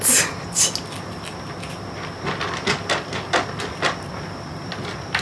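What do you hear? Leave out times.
A cat digging in a plastic litter box of pellet litter.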